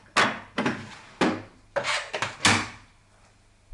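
Wooden clunks and knocks from a wooden machine toolbox cabinet: the slide-out spanner tray is pushed back in and the hinged wooden door is shut. There are about six sharp knocks over the first three seconds.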